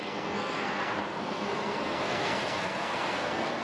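A truck passing on the road: a steady rush of tyre and engine noise that rises over the first second and then holds.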